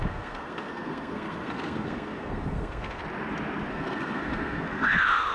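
Mobility scooter rolling along an asphalt road: a steady rumble of its drive and tyres, with wind on the microphone. About four and a half seconds in, a single short high squeak that falls in pitch stands out above it.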